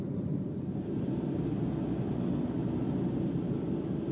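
Steady low rumble of road and engine noise inside a moving car at highway speed.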